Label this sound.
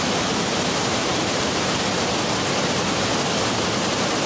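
waterfall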